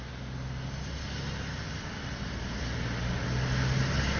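Truck engine heard from inside the cab while driving, a low steady drone that grows gradually louder.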